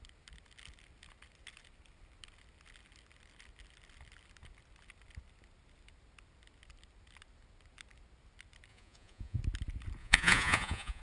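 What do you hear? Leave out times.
Soft, steady hiss of skis gliding through deep powder snow, with faint crunches and a low wind rumble on the microphone.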